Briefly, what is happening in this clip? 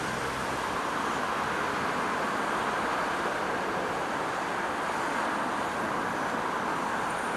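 Road traffic: cars and city buses passing on a wide multi-lane street, a steady traffic noise.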